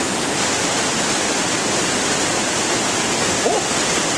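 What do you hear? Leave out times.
Waterfall pouring down a rock gorge: a steady, loud rush of falling water.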